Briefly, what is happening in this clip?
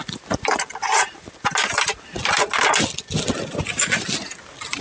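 Irregular rustling, scraping and small knocks of a corrugated plastic dishwasher drain hose and a braided water supply line being handled and pushed along the floor under the cabinet.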